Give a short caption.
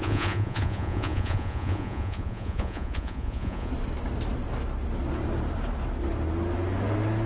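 A Porsche 924's four-cylinder engine, heard from inside the cabin, revving up and easing off over and over as the car is driven hard around a gravel rallycross course.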